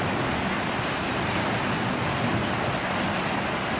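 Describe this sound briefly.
Water rushing steadily down the stepped moat of a chimpanzee enclosure, a constant even roar.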